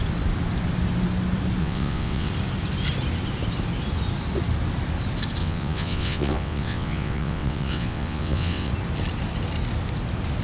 Washington Park, South Doctor Martin Luther King Junior Drive, Chicago, IL, USA - Summer Walk 1
Recorded with Zoom H2. Recording of my interactive soundwalk.
Cook County, Illinois, United States of America, 18 June 2011, 13:15